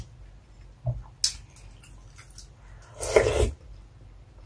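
Close-miked eating sounds: a sharp click about one and a half seconds in, then a half-second slurp as a spoonful of mung bean soup goes into the mouth about three seconds in.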